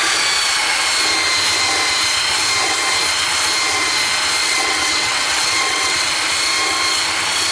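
Handheld belt sander with a coarse 40-grit belt running at full speed across glue-smeared maple boards. A steady high whine rides over the grinding hiss of the belt on the wood and dried glue.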